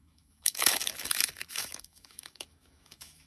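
Foil trading-card pack wrapper being torn open and crinkled, a noisy burst lasting about a second starting just under half a second in, followed by a few faint clicks of cards being handled.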